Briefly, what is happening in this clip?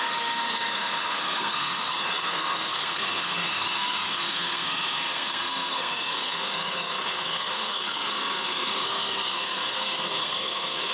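Electric wall chaser grinding a groove into a masonry wall, running steadily under load, with a dust-extraction vacuum drawing through its hose.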